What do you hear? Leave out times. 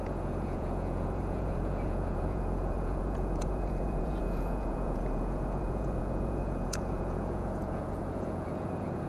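Steady low machinery hum with a constant rumbling wash, holding one pitch throughout.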